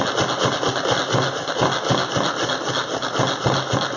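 Pampered Chef manual food processor worked rapidly by its processing handle, its spinning blades chopping mini Oreo cookies. It makes a continuous whirring rattle pulsing about seven times a second, with irregular knocks.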